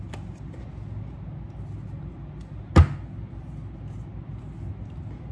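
Deck of cards being handled on a tabletop: one loud, sharp knock about halfway through, with a faint click early on and another near the end as the deck is set down on the table.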